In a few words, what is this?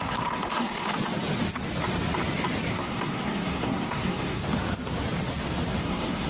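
forest ambience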